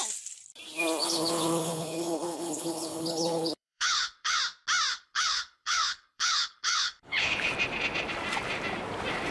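A crow cawing seven times in an even series, about two caws a second. Before it comes a steady pitched animal call lasting about three seconds, and after it a steady hiss like sea surf.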